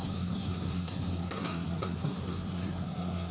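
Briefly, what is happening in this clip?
Egg sizzling in hot oil in a wok, with a metal ladle scraping and clinking against the wok now and then as the egg is stirred and scrambled. A steady low hum runs underneath.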